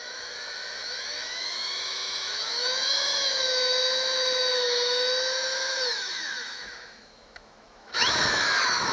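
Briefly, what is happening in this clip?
Cordless drill boring a hole into a fibreglass boat transom. After a few light handling clicks, the drill makes a short run, pauses.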